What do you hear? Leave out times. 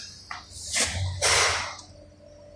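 A person breathing close to the microphone.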